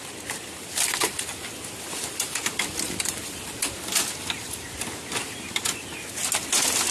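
Dry bamboo stems, twigs and dead leaves crackling and snapping in irregular clicks as a gloved hand pushes into a bamboo clump to pick young shoots. The clicks come in small clusters, loudest about half a second in and again near the end.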